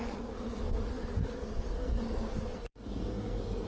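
Honeybee colony buzzing on open hive frames: a steady, even hum of many bees. It breaks off for an instant about three seconds in.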